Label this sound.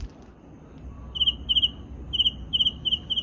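insect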